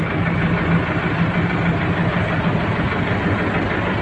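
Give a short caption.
John Deere tractor's four-cylinder diesel engine idling steadily.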